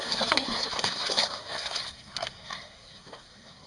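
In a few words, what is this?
dog splashing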